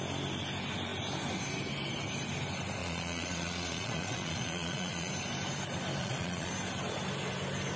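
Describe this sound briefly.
Rescue helicopter running on the ground with its rotor turning: a steady, loud engine and rotor noise that holds unchanged throughout.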